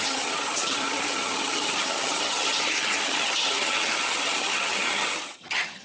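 Shower water running steadily. About five seconds in it cuts off, and two short, sharp sounds follow.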